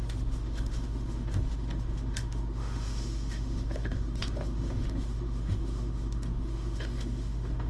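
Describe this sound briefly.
A steady machine hum runs throughout, with scattered small metallic clicks and taps from hand tools working on copper pipe at a shower valve.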